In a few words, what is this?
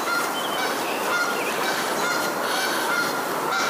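animal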